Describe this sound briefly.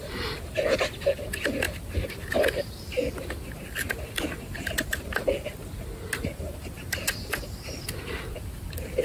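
Knife blade shaving and scraping a forked wooden stick.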